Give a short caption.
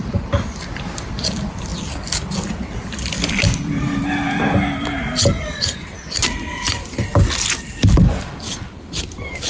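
Knife knocking and chopping on a wooden cutting board as raw lamb is cut up, in irregular knocks with a few sharp chops.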